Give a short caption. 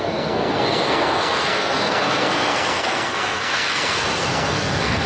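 Steady low hum with a high whine rising in pitch.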